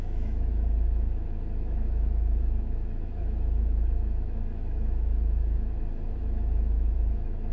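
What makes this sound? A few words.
traffic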